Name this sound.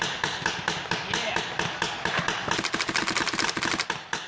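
paintball marker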